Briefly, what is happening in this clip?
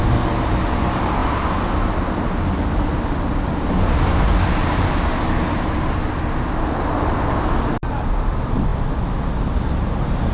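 A car driving along a city road: steady engine rumble and tyre and road noise, with the sound of the surrounding traffic.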